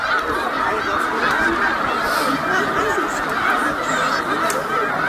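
A huge flock of snow geese calling all at once, a dense, steady chorus of many overlapping honks.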